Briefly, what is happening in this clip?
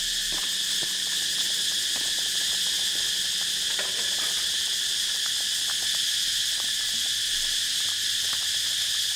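Dense, steady chorus of insects shrilling in the forest, a continuous high buzzing drone.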